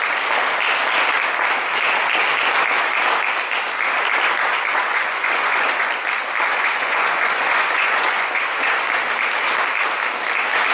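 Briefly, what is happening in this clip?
Audience applauding steadily, a dense sustained clapping that carries on throughout.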